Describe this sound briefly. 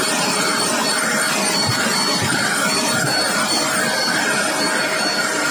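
Handheld vacuum cleaner running steadily with a high whine as its nozzle sucks dust off an electric fan's wire guard, with a few faint knocks.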